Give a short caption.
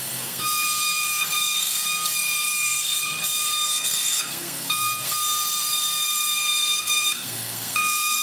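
Paint spray gun spraying a coat, a hissing air jet with a steady whistle.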